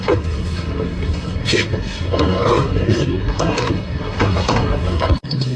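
Irregular clicks and knocks of a hand wrench working on the underside of a pickup truck, over a steady low hum.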